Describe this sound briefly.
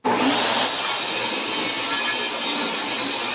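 A few light knocks.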